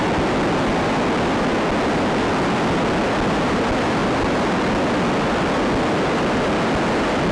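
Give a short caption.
Steady rushing of a river in flood, so loud that it overloads the microphone into a harsh, hissing noise.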